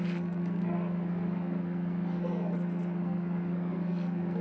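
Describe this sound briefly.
A steady low hum, with faint voices heard now and then over it.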